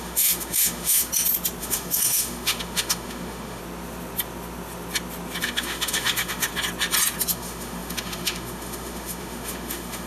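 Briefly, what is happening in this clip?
Metal clicks and scrapes of hand tools and parts as a motorcycle voltage regulator is unbolted and worked off its mount.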